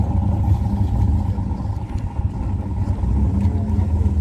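A loud, steady low rumble with a faint hum, flickering rapidly in level.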